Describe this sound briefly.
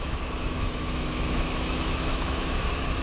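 Husqvarna Norden 901's parallel-twin engine running under way at a steady riding speed, its pitch shifting a few times with the throttle, over steady wind and road noise on the gravel two-track.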